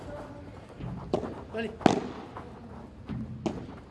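Padel ball struck by paddles and bouncing during a rally: three sharp pops about a second in, about two seconds in and near the end.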